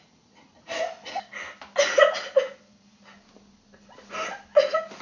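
Short breathy bursts from a person's voice without words, three or four of them with pauses between, over a faint steady hum.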